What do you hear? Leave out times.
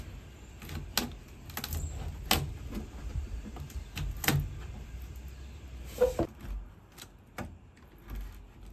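Small screwdriver worked along the plastic seam of a Starlink dish's housing, prying it apart: faint, irregular clicks and scraping of metal on plastic, with soft handling bumps.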